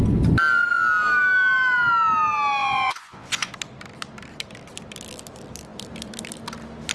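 A loud low rumble cuts off under half a second in and gives way to a siren-like tone of several pitches gliding downward together for about two and a half seconds. The tone stops abruptly and is followed by faint scattered clicks over a low hum.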